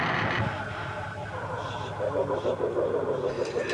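The last of a rock band's recording dies away in the first half-second. Quiet talking and laughter follow, ending in a laughing "thank you".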